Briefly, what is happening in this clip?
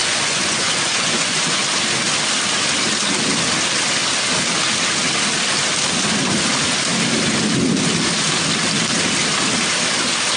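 Thunderstorm: rain falling steadily, with rolling thunder.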